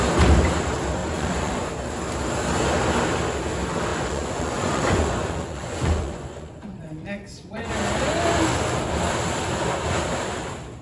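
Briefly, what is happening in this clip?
Wooden raffle drum being turned.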